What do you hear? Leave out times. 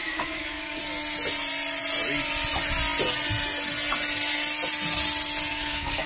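Small quadcopter drone hovering overhead: a steady buzzing hum of its propellers, with scattered faint clicks.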